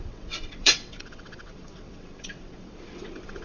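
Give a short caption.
Forks tapping and scraping on china dinner plates during a meal, in scattered light clinks.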